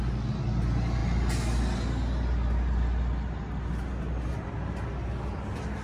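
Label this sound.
motor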